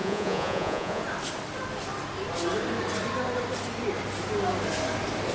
ONE MALL، Wadi Al Shaheeniya St, Doha, Qatar - 01 Mall, Qatar
One of a series of sound walks through Qatar's ubiquitous shopping malls
قطر Qatar, 28 February 2020